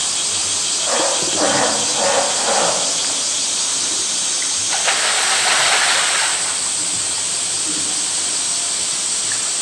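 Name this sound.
polar bear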